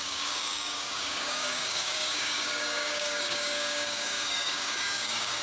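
Hand-held glass cutter's wheel scoring a circle into a glass pane: a steady scratching of the cutter on the glass.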